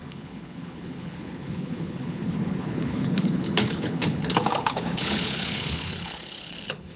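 Automatic parking-payment terminal at work: a run of sharp clicks, then a high whirring hiss that cuts off suddenly as it issues a punched ticket, over a low mechanical rumble that swells and fades.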